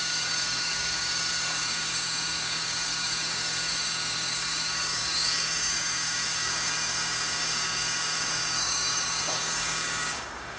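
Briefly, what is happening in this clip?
CNC Q5 tattoo pen with a cartridge needle fitted, its motor buzzing steadily.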